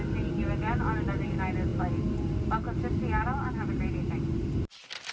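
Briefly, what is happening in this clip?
Jet airliner heard from inside the cabin while taxiing: a steady low engine rumble with a constant hum, and indistinct voices over it.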